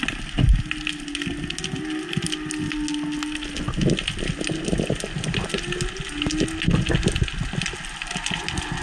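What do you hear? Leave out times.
Underwater sound picked up by a camera in its housing: a steady bed of scattered sharp clicks and crackles.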